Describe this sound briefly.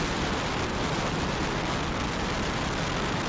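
Steady wind rush over the microphone and road noise from a moving motorcycle, with no clear engine note.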